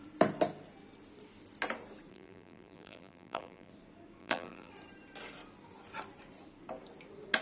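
Spatula stirring a thin potato curry in a kadai, clinking and scraping against the pan about once a second.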